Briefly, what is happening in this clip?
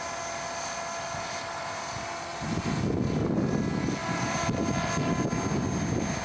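Radio-controlled Align T-REX 450 Sport electric helicopter in flight: a steady whine from its motor and gears over a dense rotor noise.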